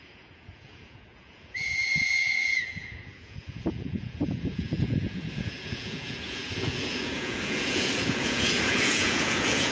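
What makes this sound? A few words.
train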